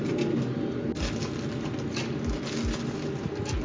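Water boiling in a pot on a gas stove: irregular bubbling with scattered pops and clicks over a steady hiss.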